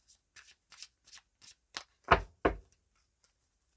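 Tarot cards being shuffled by hand: a run of short, soft clicks and rustles, then two louder knocks a little after two seconds in.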